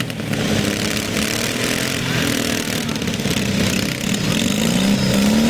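Several racing riding lawn mowers' small engines running together, their overlapping pitches rising and falling as they rev. One engine climbs and drops clearly near the end.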